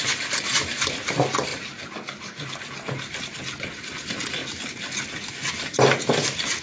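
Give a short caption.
Wet banana bread batter of mashed banana, eggs and oil being stirred in a plastic mixing bowl: a continuous stirring noise.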